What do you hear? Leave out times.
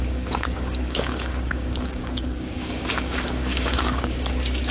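Irregular footsteps crunching and clicking over stones on a rocky tidal flat at low tide, with a steady low hum underneath.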